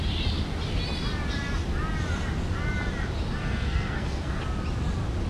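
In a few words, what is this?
bird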